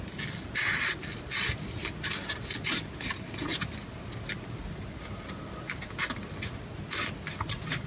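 Scissors cutting metal foil tape into strips: faint, scattered snips with pauses between them, the crispest ones near the end.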